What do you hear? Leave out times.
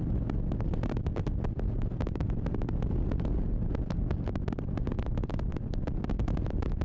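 Motorcycle engine running steadily at road speed under heavy wind buffeting on the microphone, which crackles throughout.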